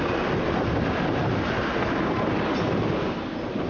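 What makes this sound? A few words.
diesel train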